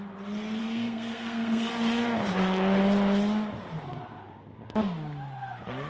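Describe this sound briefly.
Drift cars' engines held at high revs and swooping up and down under throttle, with tyres squealing and skidding.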